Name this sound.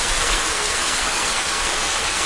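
flamingo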